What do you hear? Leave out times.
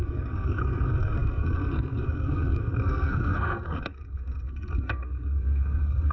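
Wind rumble on the microphone of a bike-mounted GoPro, mixed with tyre noise over cracked asphalt, with a few sharp clicks and rattles from the bike.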